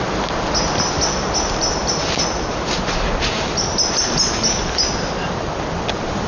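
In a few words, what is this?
songbird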